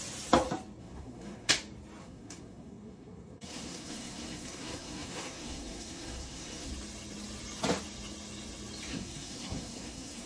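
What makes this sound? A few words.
water tap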